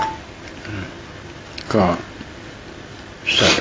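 A man's voice speaking in short, widely spaced phrases, with a brief faint beep just after the start.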